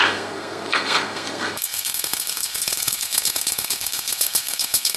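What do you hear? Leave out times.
Kitchen knife rapidly chopping red pepper into small dice on a wooden cutting board.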